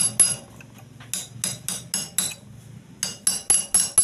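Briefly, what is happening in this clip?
Screwdriver tapping and prying, metal on metal, at an engine oil seal to break the rubber away from its metal insert.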